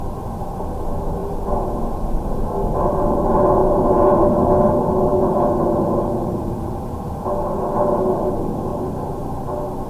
Good Vibrations, Bentonville, Arkansas, USA - Coler Bridge
Geophone recording from a bridge that suspends above the Good Vibrations Trail in Coler Mountain Bike Reserve.